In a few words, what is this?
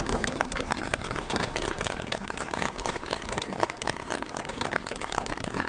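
applause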